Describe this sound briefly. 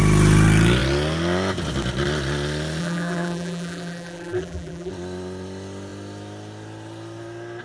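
Yamaha FZ6N's 600 cc inline-four running through a custom exhaust with a dB killer fitted. It accelerates hard, its pitch climbing and dropping through several upshifts as it fades into the distance. After a short quiet break it runs steadily.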